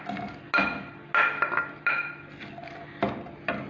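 Sharp clinks and knocks as chopped red onion is scraped and tapped off a ceramic plate into a frying pan, about eight irregular strikes, each ringing briefly.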